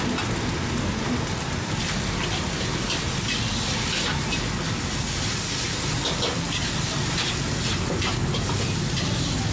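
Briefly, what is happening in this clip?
Fried rice sizzling in a hot wok as it is stir-fried with a metal ladle and a spatula. The utensils scrape and clink against the wok again and again over a steady sizzle.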